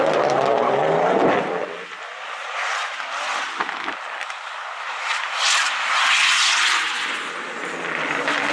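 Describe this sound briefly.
BMW E46 rally car driven hard.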